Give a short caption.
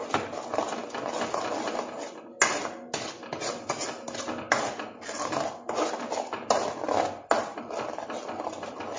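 A metal spoon scrapes and knocks against a metal kadai in irregular strokes while stirring thick ground green masala paste as it fries in oil.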